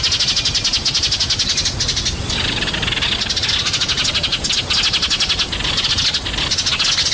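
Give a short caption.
A flock of Eurasian tree sparrows chirping: a loud, dense, continuous chatter of many short chirps overlapping, a sparrow flock call.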